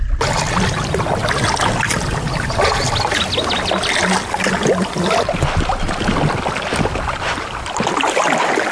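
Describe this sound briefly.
Canoe paddles dipping and pulling through the water, with water trickling off the blades.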